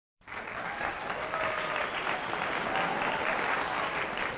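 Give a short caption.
Applause.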